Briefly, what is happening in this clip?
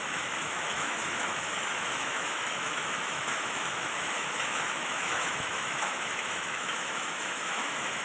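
Hailstorm: hail and heavy rain falling steadily on an unpaved street, puddles and nearby surfaces. The sound is a dense, even hiss with scattered small ticks.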